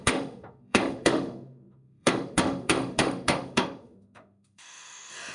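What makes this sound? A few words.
hammer and chisel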